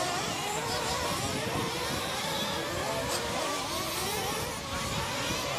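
Several radio-controlled race trucks running on a dirt off-road track. Their small motors buzz at a high pitch that keeps rising and falling as the trucks accelerate and brake, several of them overlapping at once.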